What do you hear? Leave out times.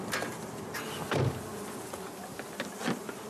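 Honeybees buzzing steadily over a flowering field.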